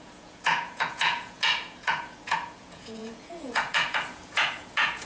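Kitchen knife chopping garlic on a cutting board: two runs of quick, sharp strokes, about two to three a second, with a short pause between them.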